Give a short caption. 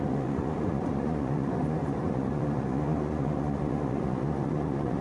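Steady cabin noise of an Airbus A321-231 in flight, heard inside the cabin: the drone of its IAE V2500 turbofans mixed with the rush of air over the fuselage, unchanging throughout.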